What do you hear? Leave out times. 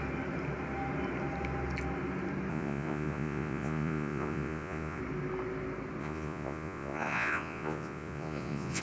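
A man drinking from a plastic cup over a steady low background hum, with a few faint clicks.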